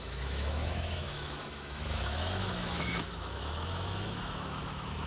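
Suzuki Carry mini truck's small engine pulling under load in its extra-low granny gear as the truck crawls over rough ground, the revs rising and falling.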